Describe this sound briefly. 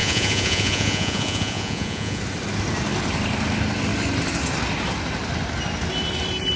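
Mixed road traffic running through an underpass: motorcycles, trucks and auto-rickshaws passing with a steady engine rumble.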